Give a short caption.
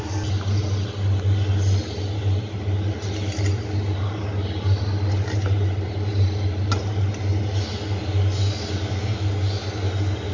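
A spatula scraping and tapping in a kadai as cut idli pieces are stirred into the onion-tomato masala, with irregular light clicks over a steady low hum.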